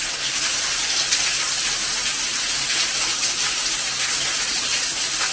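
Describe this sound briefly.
Small waterfall: a thin stream of water falling down a rock face and splashing steadily.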